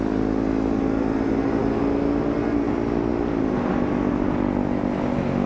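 Bajaj Pulsar RS200 motorcycle engine running steadily at highway cruising speed under wind and road rush, heard from the rider's seat. The engine note dips about three seconds in.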